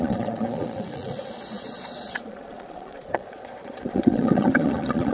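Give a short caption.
Scuba diver's breathing heard underwater.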